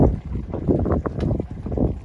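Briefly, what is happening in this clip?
Wind buffeting the microphone.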